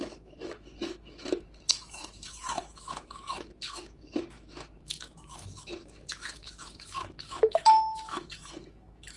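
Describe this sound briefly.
Hard chunks of frozen ice flecked with buckwheat grains being bitten and chewed.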